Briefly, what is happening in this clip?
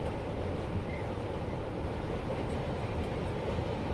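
Steady road and engine noise inside a vehicle cruising at motorway speed: a constant low rumble of tyres on asphalt.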